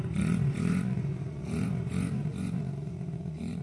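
Small dirt bike engine revving up and down as the bike pulls away, fading as it goes.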